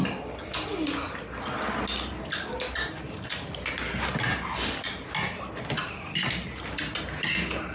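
Forks and spoons clicking and scraping against ceramic plates and bowls during a meal, with eating noises, as irregular light taps one or two a second.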